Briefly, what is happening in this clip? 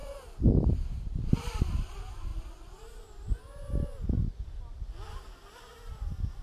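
Quadcopter's electric motors and propellers whining, their pitch gliding up and down as the throttle changes.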